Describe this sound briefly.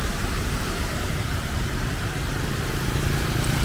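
City street traffic rumbling.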